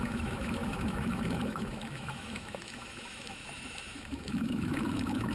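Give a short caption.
Scuba diver breathing through a regulator underwater: a short hiss on each inhale.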